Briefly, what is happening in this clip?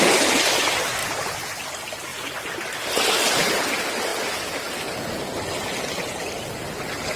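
Sea waves washing onto a beach.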